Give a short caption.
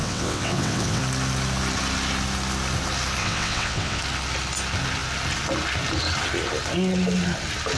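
Chicken, diced potato and carrot frying in a non-stick wok, with a faint sizzle throughout.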